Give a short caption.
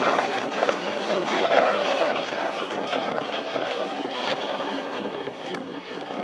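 Large multi-bladed transport helicopter flying past low.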